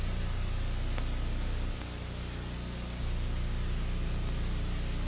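Steady hiss with a low electrical hum underneath, the noise floor of an old videotape transfer; the hum weakens for about a second around one and a half seconds in.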